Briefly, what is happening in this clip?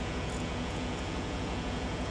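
Steady, loud ship's engine-room machinery noise: a constant dense drone with a steady hum.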